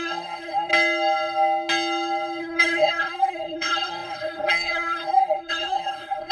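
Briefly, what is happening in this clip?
A single bronze church bell swung by an electric drive in the Friulian 'a slancio' style.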